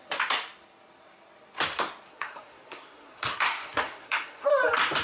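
Air hockey being played: plastic mallets striking the puck and the puck clacking off the table's rails, an irregular run of sharp clacks with a pause of about a second near the start.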